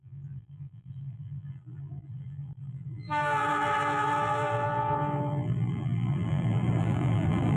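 Diesel-electric locomotive of an approaching passenger train running with a low engine rumble; about three seconds in it sounds its multi-note air horn in one blast of about two seconds, and the rumble then grows louder as the train nears.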